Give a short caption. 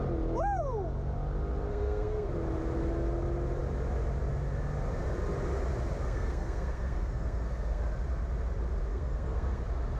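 2020 Chevrolet Corvette C8's 6.2-litre V8 at full throttle, heard from inside the cabin. Its revs climb and drop again and again as the eight-speed dual-clutch gearbox upshifts through the gears toward 100 mph.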